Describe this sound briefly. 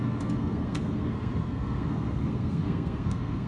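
Steady rumble of a moving passenger train heard from inside its dome car, with a constant low hum beneath it.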